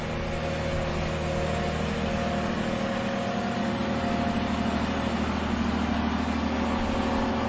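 A steady engine drone with a low hum and rumble, fading in and building gradually louder.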